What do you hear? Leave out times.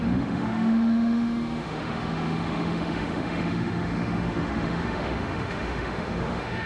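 Aston Martin Rapide's V12 engine pulling away through a corner.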